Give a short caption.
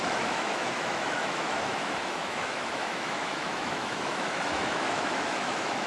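Small waves breaking and washing up a shallow beach.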